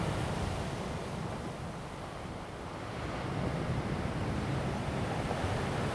南迴公路南興, Dawu Township - the waves
Sound of the waves, birds sound
Zoom H2N MS+ XY
Taitung County, Taiwan, 24 April 2018